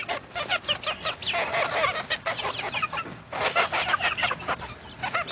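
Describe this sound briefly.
A flock of hens clucking continuously while feeding in a tight group, many short overlapping calls, with frequent quick taps of beaks pecking at the ground and at a piece of steak.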